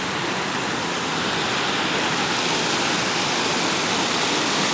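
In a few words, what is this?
stream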